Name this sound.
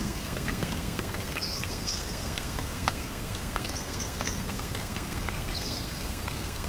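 rain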